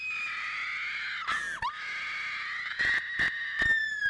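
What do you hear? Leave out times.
A woman screaming at full voice.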